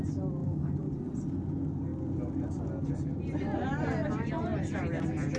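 Steady low hum of an aerial tramway cabin running along its cables. People talk over it from a little past halfway, ending in a laugh.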